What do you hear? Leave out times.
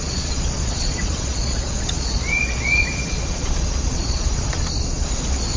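A steady, high-pitched insect chorus of crickets in woodland.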